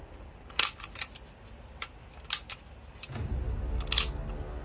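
Small sharp plastic-and-metal clicks as a screwdriver tip works a leaf spring into place beside the takedown lever in a toy pistol's plastic frame. There are about five or six separate clicks, two of them close together midway through.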